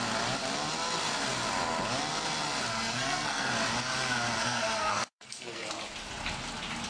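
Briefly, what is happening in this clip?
Skid-steer loader engine revving up and down as it works the stump.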